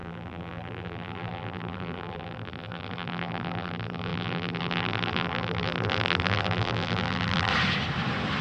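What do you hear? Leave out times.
Boeing 737-800's CFM56-7B turbofan engines on landing.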